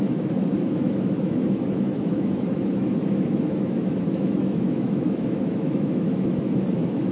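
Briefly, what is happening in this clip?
Steady cabin roar of an Airbus A319-114 with CFM56 turbofans, heard from a window seat beside the wing during descent.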